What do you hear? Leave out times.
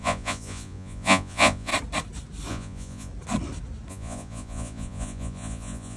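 Mechanical pencil scratching on sketchbook paper in quick short strokes, clustered in bursts of sketching and hatching with brief pauses between.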